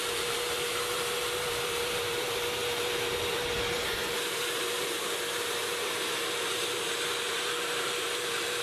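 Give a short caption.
Bissell SpotClean Pro Heat upholstery cleaner running steadily, its clear hand nozzle drawing water and dirt out of a wet fabric car seat. It makes an even rushing noise with one constant tone through it.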